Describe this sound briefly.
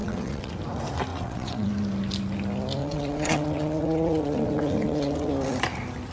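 Cats feeding from a tray of raw fish.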